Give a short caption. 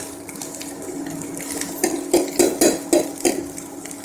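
Spatula stirring and scraping sliced oyster mushrooms, onion and green pepper in a nonstick frying pan over a steady frying hiss.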